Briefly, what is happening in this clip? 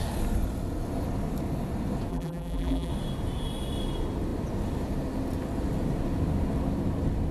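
Steady road and engine rumble of a moving car heard from inside the cabin, with tyre and traffic noise.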